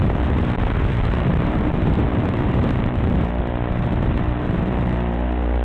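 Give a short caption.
FPV quadcopter's brushless motors and propellers buzzing loudly as it flies, picked up by its own onboard microphone. Several steady motor tones overlap, swelling and dipping a little with the throttle.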